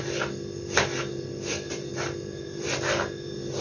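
Kitchen knife slicing a peeled onion into thick slices on a cutting board: faint, irregular cuts, roughly one or two a second.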